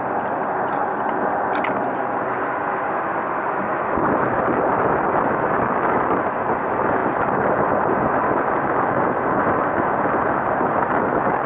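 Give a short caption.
A few light clicks of a combination cable lock being worked free over a steady background hum.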